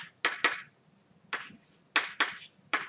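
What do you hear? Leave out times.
Chalk writing on a blackboard: about a dozen short taps and scrapes in irregular groups as letters and symbols are written.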